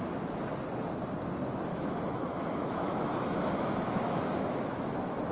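Steady rush of sea surf washing on the shore, with wind buffeting the microphone.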